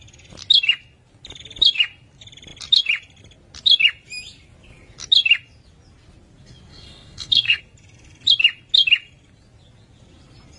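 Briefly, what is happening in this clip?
Male ashy tailorbird repeating a short, sharp, high call, each note dropping in pitch.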